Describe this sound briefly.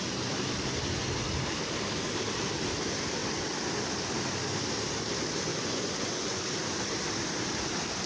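Steady rushing of a shallow rocky river spilling over small waterfalls and rapids.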